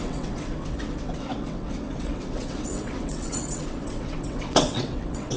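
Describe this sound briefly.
Metal forks clinking and scraping against plates and a salad bowl as people eat, an irregular run of short sharp clicks.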